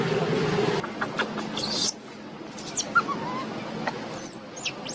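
A steady low hum that cuts off about half a second in, then a scatter of short, high-pitched animal chirps and squeaky whistles that sweep up and down in pitch.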